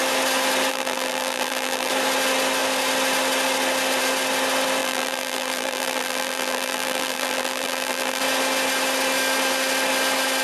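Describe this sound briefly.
Hot-air popcorn maker running loud: a steady electric fan-motor hum under a rush of hot air as the kernels swirl in the chamber. No kernels are popping yet.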